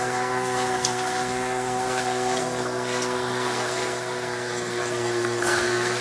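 Steady engine hum holding one even pitch throughout, with faint light splashes of water.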